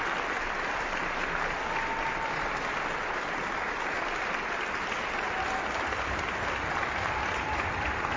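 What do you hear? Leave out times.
Concert hall audience applauding steadily.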